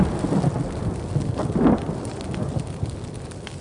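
Rumbling, crackling noise like a thunder or fire-burst effect, swelling sharply just after the start and again about two seconds later, then dying down.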